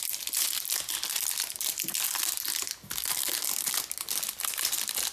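Clear plastic wrap crinkling and tearing as it is peeled off a stack of trading cards, in dense, irregular crackles.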